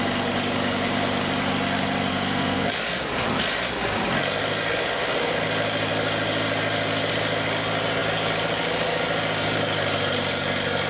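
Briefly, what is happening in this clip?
A 1948 Farmall Cub's four-cylinder flathead engine idling steadily just after a cold start in freezing weather.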